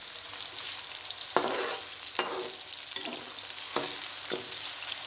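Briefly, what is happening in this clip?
Sliced onions sizzling in hot oil in a metal karahi.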